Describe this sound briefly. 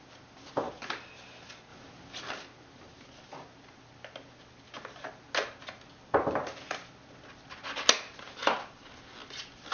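A small cardboard retail box for a Samsung 970 NVMe SSD being opened and handled, and its plastic inner tray pulled out.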